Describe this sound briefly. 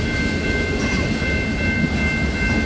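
Freight train cars passing close by, wheels rumbling and clattering over the rail joints, with a steady high whine over the rumble. Autorack cars go by first.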